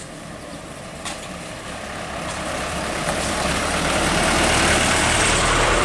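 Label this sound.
truck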